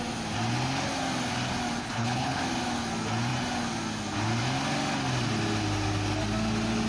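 Tata tipper truck's diesel engine revving up and down in repeated surges as it pulls under load through deep mud ruts, then held at steady high revs for the last couple of seconds.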